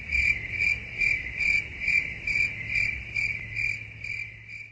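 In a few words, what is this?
cricket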